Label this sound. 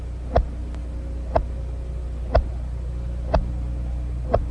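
timer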